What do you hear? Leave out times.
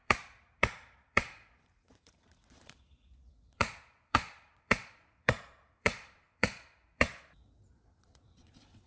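An axe striking a wooden stake.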